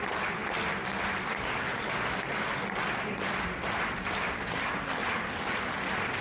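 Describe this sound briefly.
Audience applauding steadily: a dense patter of many hands clapping.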